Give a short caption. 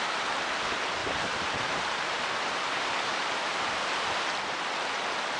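River water rushing and splashing down the stone ledges of a small rocky waterfall: a steady, unbroken rush.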